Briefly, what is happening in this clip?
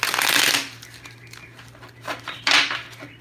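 Tarot cards being shuffled and handled on a tabletop in short bursts of rustling and flicking.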